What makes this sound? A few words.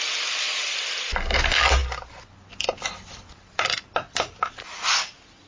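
angle grinder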